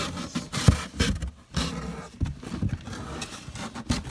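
Irregular knocks and scraping rustles as a person shifts around inside a box, handling the phone close to the microphone.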